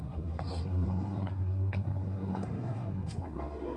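A road vehicle's engine running close by: a steady low rumble, with a few light clicks over it.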